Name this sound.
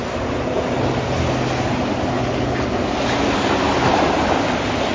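waves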